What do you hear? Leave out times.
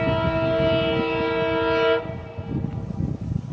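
Multi-tone horn of an approaching EMD WDP4-series diesel locomotive, sounded as two long blasts.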